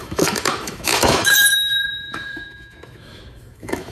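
Packaging and hard parts being handled with a run of clicks and rustles, then about a second and a half in a metal tool clinks and rings with a clear tone that fades over about two seconds.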